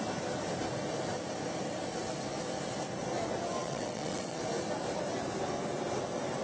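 Steady mechanical running noise of a leather laser cutting machine and its conveyor, a constant loud rushing hum with a faint steady tone above it.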